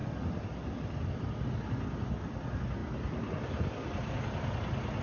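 Semi-truck tractor's diesel engine idling with a steady low rumble. A single sharp click near the end.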